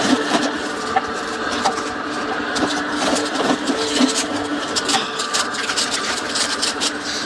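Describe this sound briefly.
Vertical slow juicer running steadily, its motor humming while the auger crushes leafy greens with a crackling, clicking crunch.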